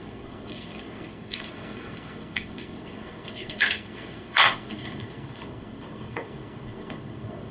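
Hand handling of coax cable and a fish rod at a wall opening: faint scattered ticks, then two sharp clicks a little under a second apart about three and a half seconds in.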